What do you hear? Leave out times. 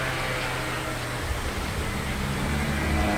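Motors and propellers of a small twin-motor RC model plane in flight.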